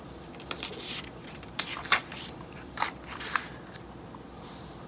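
A paper flash card handled on a wooden tabletop: a string of short, crisp rustles and light taps as one card is picked up and another laid down.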